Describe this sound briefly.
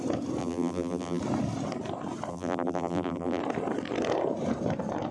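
Wind rushing over the microphone from a moving motorcycle, mixed with the motorcycle's running engine and road noise, steady throughout.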